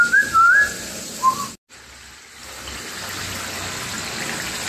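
A wavering whistled tune for about the first second, one short whistled note a moment later, then after a brief break the steady sizzle of samosas deep-frying in hot oil in a steel kadai.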